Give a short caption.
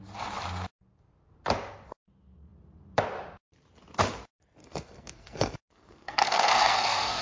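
A run of kitchen handling sounds: sharp taps and knocks of containers and lids being set down and closed, with several longer stretches of rustling plastic bags and frozen vegetables rattling as bags of frozen green beans and peas are opened and emptied into plastic storage tubs.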